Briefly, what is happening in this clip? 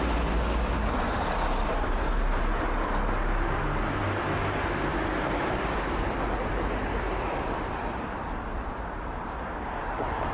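Road traffic on a city street: cars passing.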